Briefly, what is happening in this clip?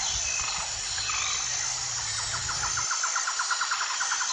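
Outdoor nature ambience: insects trilling in fast pulses.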